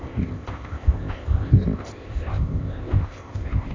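Footsteps on sandy ground, a run of irregular soft thumps, over a low rumble on the microphone and faint voices in the background.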